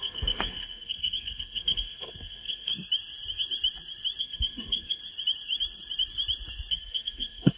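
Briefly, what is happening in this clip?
Night-time insect chorus.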